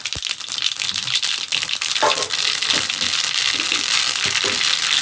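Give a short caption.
Mustard seeds spluttering and sizzling in hot oil in a long-handled iron ladle for a tadka: a dense crackle of tiny pops that starts suddenly and keeps on steadily.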